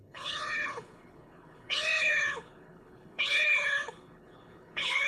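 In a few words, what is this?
cat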